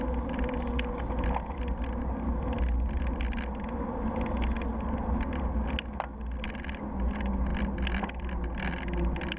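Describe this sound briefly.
Wind rumbling on the microphone of a camera mounted on a moving bicycle, with the bike's tyre noise on tarmac.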